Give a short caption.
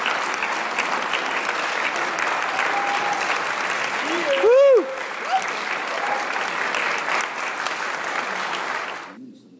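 Audience applauding and cheering after a school jazz band's piece.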